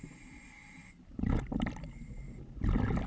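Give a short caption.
A diver breathing underwater through a regulator.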